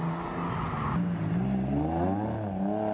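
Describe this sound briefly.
Modified car engines revving hard as cars pull away, climbing in steps through the gears.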